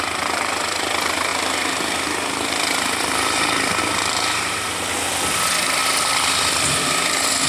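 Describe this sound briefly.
Small helicopter descending to land, its rotor chop and engine getting steadily louder as it comes down close by.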